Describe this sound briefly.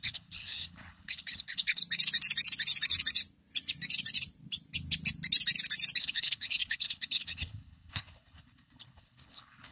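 Brown-throated sunbird (sogok ontong) singing in long runs of very fast, high, rasping chatter.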